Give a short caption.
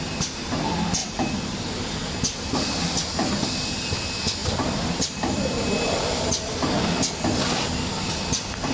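Automatic cartoning machine running as it packs snack bars into cartons.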